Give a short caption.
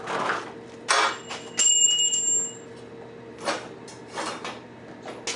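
Steel gantry-crane parts knocking and clanking irregularly as they are fitted together.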